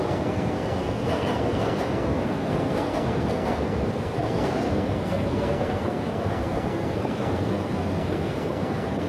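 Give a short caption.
Steady noise of a busy city street: a constant rumble of traffic.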